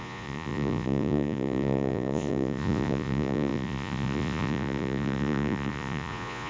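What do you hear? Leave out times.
Truck-mounted concrete boom pump running its diesel engine while the hydraulic boom is moved. A dense rumble swells and eases, and a thin, steady high whine runs along with it.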